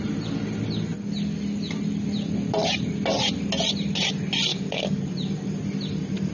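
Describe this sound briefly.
Metal spatula stirring and scraping in a wok.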